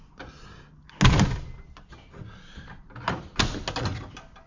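A vehicle door being pushed shut: a heavy thud about a second in, then several more knocks a couple of seconds later as it latches.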